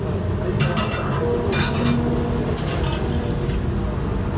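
Steady low rumble of ramen-shop background noise, with a few brief clinks of the spoon and chopsticks against the bowl about one and two seconds in.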